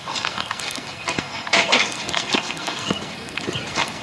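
Scattered knocks and clatter with one louder sharp knock a little under two seconds in, as a metal folding chair is handled and wrestlers move about.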